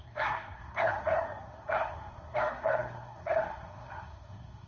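A dog barking in a quick series, about two barks a second, falling quiet a little past halfway.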